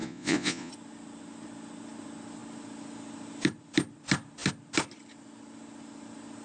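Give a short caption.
Hammer blows on the van's sheet-metal floor in short runs of four or five quick strikes.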